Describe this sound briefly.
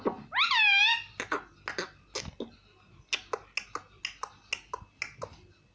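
Indian ringneck parakeet tapping and pecking its beak against a small mirror on a plastic lid, making quick irregular clicks.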